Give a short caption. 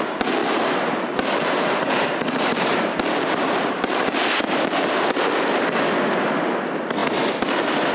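Aerial firework shells bursting in rapid succession, their bangs running together into a loud, unbroken barrage.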